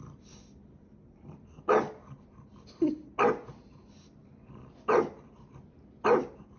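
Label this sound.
dog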